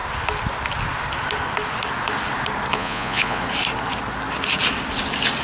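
Footsteps crunching on dry, matted field grass: a loose run of short, sharp crunches, roughly two a second.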